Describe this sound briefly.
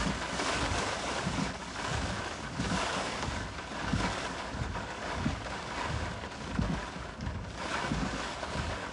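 Storm wind of an approaching hurricane gusting against a car with rain on it, heard from inside the cabin. The gusts rise and fall throughout.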